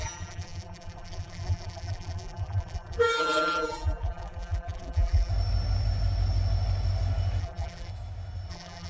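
WDP4D diesel locomotive departing: its EMD 16-710 two-stroke engine gives a deep, steady rumble. The air horn gives a short toot at the very start, then a louder blast of about a second a little over two and a half seconds in.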